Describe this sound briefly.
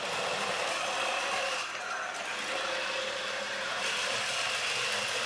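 An iRobot Create robot base carrying a netbook drives across a wood floor.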